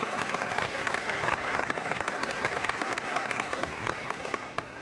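Audience applauding, a dense crowd of hand claps that begins to thin out and die away near the end.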